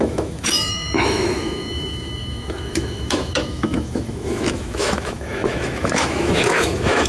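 Metal tools and parts on a Suzuki Z400 ATV's front brake caliper as its holding bolts come out and the caliper is pulled off. A sharp metallic clink about half a second in rings on briefly. It is followed by scattered clicks, scrapes and rattles of metal on metal.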